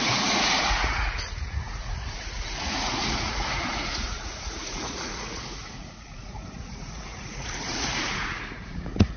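Small waves washing onto a pebble beach, swelling and falling back about three times, with wind rumbling on the microphone. A single sharp click near the end.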